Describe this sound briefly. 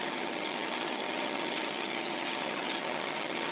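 Pressure washer at around 4,200 PSI spraying a high-pressure water jet into a pumpkin's rind to carve it, a loud steady hiss with a steady hum beneath.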